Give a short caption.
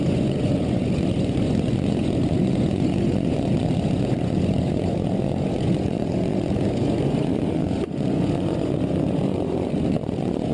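Riding lawn mower's small engine running steadily, loud and close, with other mower engines running alongside.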